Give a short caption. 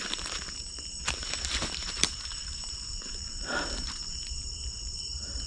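Crickets and other night insects trilling steadily at several high pitches.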